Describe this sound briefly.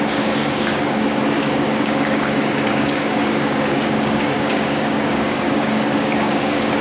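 Hot oil sizzling in a frying pan as breaded chicken cutlets are laid in and shallow-fried, over a steady low hum.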